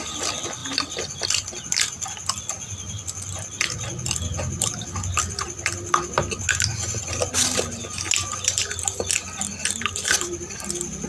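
Close-miked chewing of Indian sweets: irregular mouth clicks and smacks, a few of them sharp.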